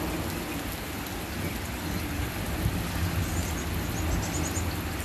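Steady rain falling on pavement and grass, an even hiss with a low rumble underneath.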